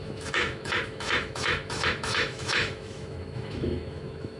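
Kitchen knife chopping onion on a wooden chopping board: a run of about seven sharp knocks, roughly three a second, then a pause and one more knock near the end.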